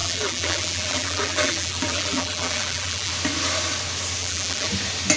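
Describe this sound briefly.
Sliced onions sizzling steadily as they fry brown in oil in a large metal pot, stirred with a metal spatula that knocks and scrapes against the pot a few times.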